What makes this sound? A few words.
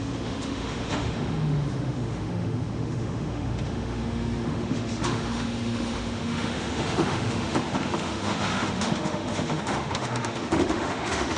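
heavy machinery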